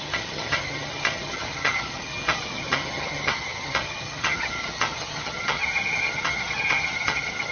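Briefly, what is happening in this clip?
Stainless-steel whistling kettle heating on a portable gas stove as the water nears the boil: ticks and pops come more and more often over a steady low rush.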